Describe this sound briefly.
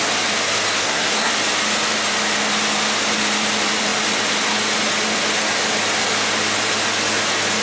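Concrete scarifier and its attached industrial dust vacuum running steadily while stripping an old coating off a concrete floor: a loud, unbroken rushing noise over a low steady hum.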